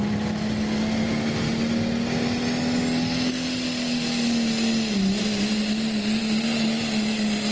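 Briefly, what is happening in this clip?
Modified diesel pickup engine running flat out under heavy load while dragging a weight-transfer pulling sled.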